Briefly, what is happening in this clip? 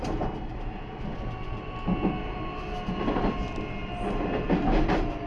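Nishitetsu 9000 series electric train running at speed, heard from inside the cab: a steady rumble of wheels on rail, with irregular sharp clacks as the wheels cross rail joints.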